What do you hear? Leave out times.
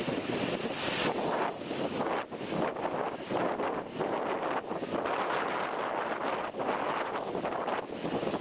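Wind buffeting the microphone over the steady wash of breaking surf in shallow sea water.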